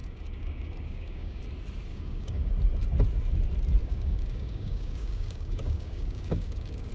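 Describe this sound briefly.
Low rumble of a car driving on a wet road in rain, heard from inside the cabin, with a few thumps.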